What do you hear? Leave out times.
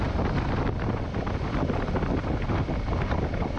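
Wind rushing over the microphone of a moving motorcycle, with a KTM 1190 Adventure's V-twin engine running underneath; the level is steady throughout.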